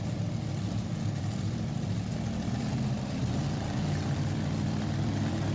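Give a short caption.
Chevy S10 two-wheel-drive pulling truck's modified engine idling steadily at the starting line, waiting to be hooked to the sled.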